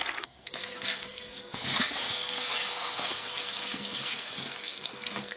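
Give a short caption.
Shredding machine's cutters running and popping balloons with sharp bangs over a low motor rumble. This gives way to a dense crackle of many small clicks, with a faint steady hum in the later part.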